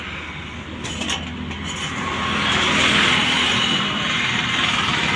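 An engine running steadily, with a hiss that grows louder about one and a half seconds in.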